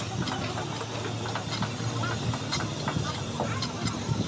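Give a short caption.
Scattered knocks and clinks as a heavy truck wheel and tyre is rolled and handled into place on the hub, over a steady low engine-like hum.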